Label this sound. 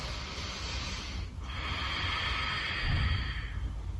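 breathing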